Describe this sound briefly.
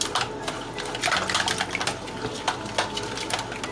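A fork whipping egg batter in a plastic bowl: fast, uneven clicking and tapping of the fork against the bowl.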